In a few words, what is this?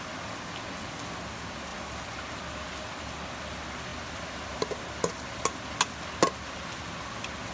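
kitchenware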